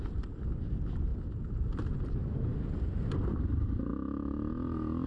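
Wind and tyre-on-gravel rumble of a Honda XR250R dirt bike coasting downhill with its engine silent, with a few sharp ticks. About three and a half seconds in, the single-cylinder four-stroke engine catches and keeps running: a bump start, done by letting the clutch out while rolling downhill.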